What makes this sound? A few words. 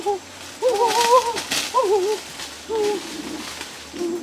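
bee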